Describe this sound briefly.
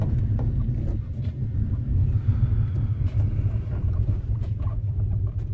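Marshrutka minibus engine and road rumble, steady and low, heard from inside the moving vehicle, with scattered light knocks and rattles.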